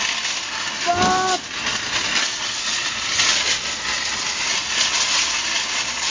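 Wire shopping cart rolling over asphalt while towed on a rope, its casters and metal basket rattling steadily. A short vocal sound comes about a second in.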